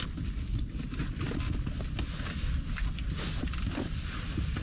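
Steady low rumble of wind against the ice-fishing tent, with scattered rustles and short clicks from clothing and tackle being handled.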